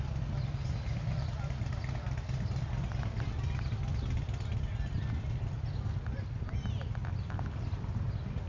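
Background chatter of a crowd of people over a steady low rumble.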